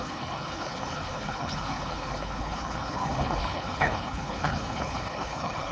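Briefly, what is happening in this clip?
Heavy diesel engines of dump trucks and a Shantui DH17 crawler bulldozer running steadily as soil is tipped and pushed, with a few short clanks.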